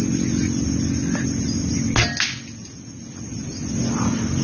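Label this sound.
air rifle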